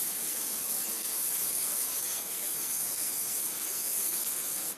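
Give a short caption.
Aerosol can of stove-blacking paint spraying, a hiss that starts and stops: several short squirts.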